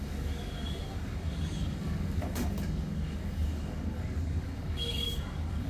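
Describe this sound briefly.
A steady low rumble of background noise.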